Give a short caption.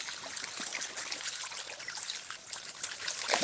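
A crowd of fish thrashing at the water surface in a feeding frenzy: steady splashing and trickling.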